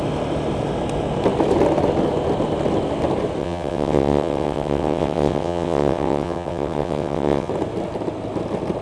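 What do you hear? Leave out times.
Honda PCX 125 scooter's single-cylinder engine running under way, with wind and road rumble.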